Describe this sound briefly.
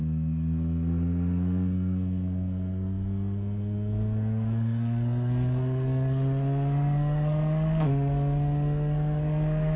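Yamaha Tracer 900 GT's 847 cc three-cylinder engine through an Akrapovic titanium exhaust with the dB killer removed, heard onboard while riding.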